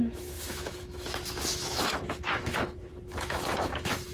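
Rustling and small knocks of plastic and paper things being handled and rummaged through, in short irregular bursts.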